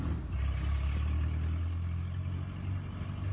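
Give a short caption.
Jeep engine running while driving, heard from inside the cabin: a steady low drone.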